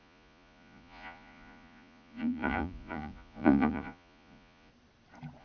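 Splashing and knocks against the side of a wooden cedar-strip canoe as a hooked fish thrashes at the surface beside the hull, in a few bursts, the loudest about two and three seconds in. A faint steady hum runs underneath.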